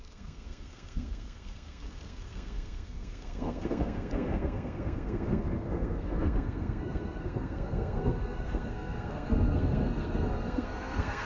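Steady rain with a long roll of thunder that builds from about three seconds in. Near the end a cluster of rising tones swells up.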